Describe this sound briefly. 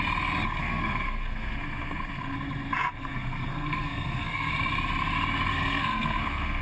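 Harley-Davidson police motorcycle's V-twin engine running under way, heard from the bike itself, its revs rising and falling again and again.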